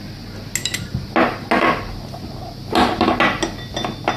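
The jaws of an underwater camera-arm clamp and 1-inch ball mounts clacking together as the balls are seated in the clamp: a few faint ticks, then sharp knocks in small clusters, the loudest near the end.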